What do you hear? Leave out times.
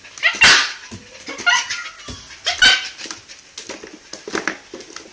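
Silky terrier barking in sharp, high barks, singly and in quick runs, while jumping up demanding something he wants.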